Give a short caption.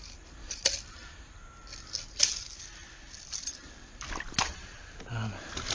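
Fishing gear being handled.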